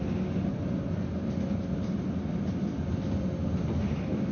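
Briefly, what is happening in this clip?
Cabin sound of a MAN Lion's City GNV city bus under way: the steady drone of its natural-gas engine mixed with road noise.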